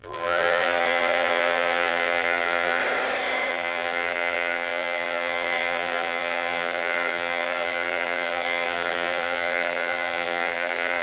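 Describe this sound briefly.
Hand-held hair dryer switched on and running steadily over wet acrylic paint to dry it: an even rush of air with a steady high whine and a low hum.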